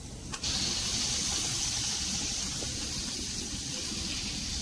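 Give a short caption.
Butter melting and sizzling in a hot nonstick frying pan over a gas flame. A faint sizzle grows slowly.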